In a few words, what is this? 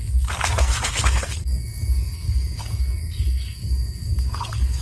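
water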